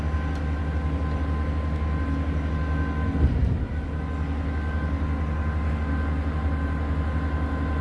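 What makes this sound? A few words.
boat engine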